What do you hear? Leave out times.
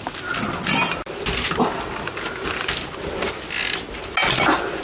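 Scattered knocks, clicks and scrapes of stone and a metal machete being handled on a rocky cave floor, with bare feet moving over loose rock.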